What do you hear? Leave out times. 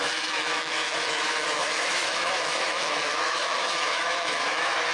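Several 1600cc off-road racing buggies with air-cooled VW flat-four engines running hard together as a dense, steady mix of engine notes.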